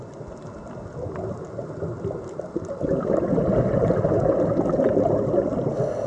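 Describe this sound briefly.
Scuba diver's breathing heard underwater.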